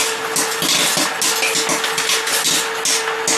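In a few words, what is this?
popcorn popping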